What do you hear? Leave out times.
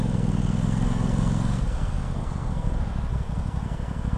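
Aprilia Tuono 660's parallel-twin engine pulling away and accelerating.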